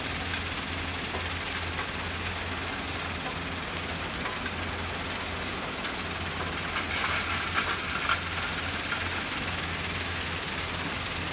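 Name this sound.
excavator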